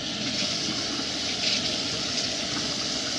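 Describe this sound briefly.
Kitchen pull-down faucet running in a steady stream, the water splashing over wet dreadlocks and into the sink.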